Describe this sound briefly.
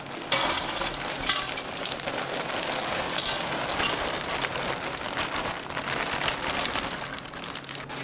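Gloved hands kneading coarsely ground raw beef in a large steel bowl.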